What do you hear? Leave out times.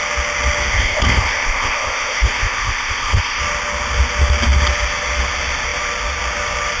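Wind buffeting a helmet-mounted action camera's microphone over a steady rushing hiss, with a few short sharp knocks.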